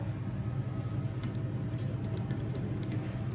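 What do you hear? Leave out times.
Montgomery traction elevator car in motion, heard from inside the cab as a steady low hum and rumble.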